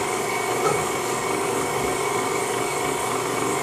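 Electric stand mixer motor running steadily on its lowest 'stir' speed while its beater turns in a steel bowl of butter frosting.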